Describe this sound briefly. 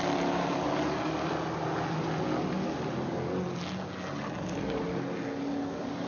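Super truck race engines passing at speed around a short oval, one after another, each swelling and changing pitch as it goes by.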